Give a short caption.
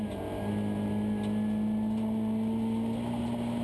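Volvo 240 Group H rally car's engine running hard at high revs, heard from inside the caged cabin.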